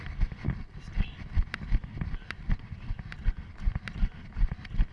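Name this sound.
footsteps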